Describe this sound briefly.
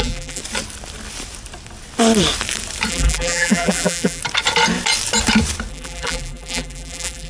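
Rustling and crackling of dry brush, twigs and leaves, with irregular sharp snaps.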